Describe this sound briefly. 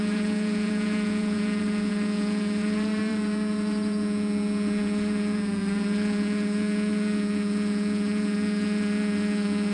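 TBS Discovery quadcopter's Sunnysky brushless motors spinning 10x5 carbon props in a hover, a loud steady hum.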